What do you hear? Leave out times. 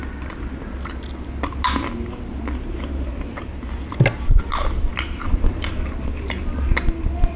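Close-miked chewing and crunching of crisp fried snack chips.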